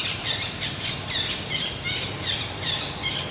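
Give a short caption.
Outdoor ambience: a steady low rumble under a thin, constant high whine.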